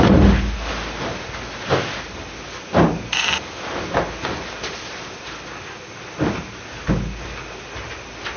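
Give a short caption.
Bedding and rugs being swung, folded and set down.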